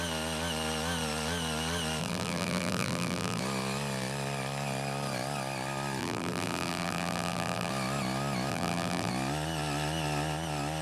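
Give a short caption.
CHING YEE CY80 mini power tiller's small engine running steadily under load as its rotary tines churn through weeds and soil.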